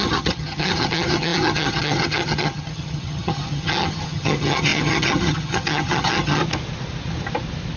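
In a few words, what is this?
hacksaw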